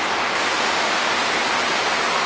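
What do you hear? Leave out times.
Steady, even hiss with no distinct events in it.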